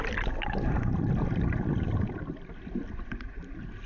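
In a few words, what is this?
water splash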